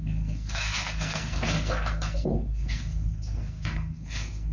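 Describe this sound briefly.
Soft, scattered handling sounds, small knocks and rustles of someone moving things about, over a low steady hum.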